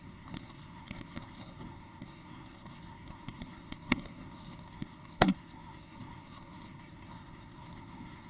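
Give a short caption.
A steady low electrical hum on the recording.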